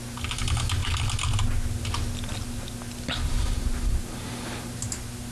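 Computer keyboard typing, faint: a quick run of about ten keystrokes about half a second in, then a few single clicks, over a faint steady low hum.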